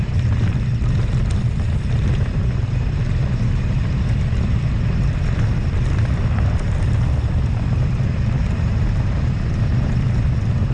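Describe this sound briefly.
Steady wind buffeting on the microphone of a camera riding on a mountain bike, with the rumble of the bike on a rough trail and a few knocks from bumps.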